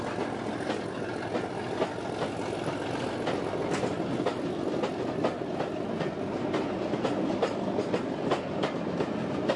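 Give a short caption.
Loco-hauled passenger coaches passing close by, a steady rumble with sharp clicks of their wheels over the rail joints coming thick and fast.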